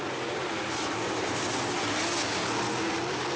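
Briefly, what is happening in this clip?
A pack of dirt-track modified race cars running laps at speed, their V8 engines merging into one loud, continuous drone.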